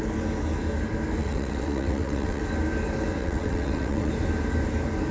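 Ceramic clay 3D printer running as it prints: a steady low machine hum with faint steady high tones over it.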